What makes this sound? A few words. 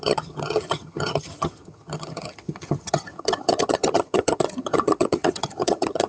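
scissors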